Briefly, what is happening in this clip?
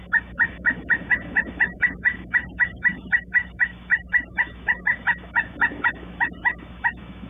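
Pileated woodpecker calling.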